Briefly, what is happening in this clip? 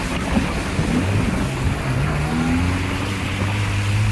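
UAZ Bukhanka van driving through wet slush: the engine running under a steady hiss of tyres spraying slush and water.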